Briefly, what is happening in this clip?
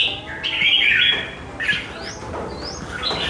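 Caged red-whiskered bulbuls singing.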